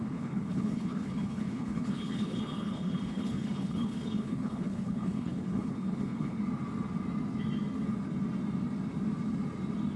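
Steady low roar from a large kadhai of banana chips deep-frying in hot oil over an open burner flame.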